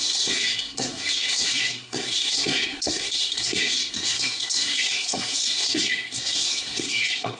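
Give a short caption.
Mixed nuts (cashews, almonds, pistachios, hazelnuts) rattling and scraping in a large metal pan as a wooden spatula stirs them, dry-roasting over a gas flame: a dense, continuous rustle full of small clicks.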